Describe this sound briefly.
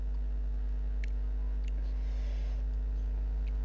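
Steady low electrical mains hum.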